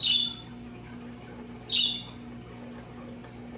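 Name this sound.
bird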